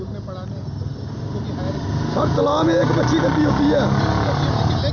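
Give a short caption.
Many people talking over one another in a crowd.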